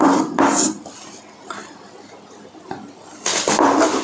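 Chalk tapping and scratching on a chalkboard as words are written, in short strokes with a pause of about two seconds in the middle.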